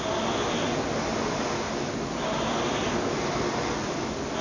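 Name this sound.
rowing machine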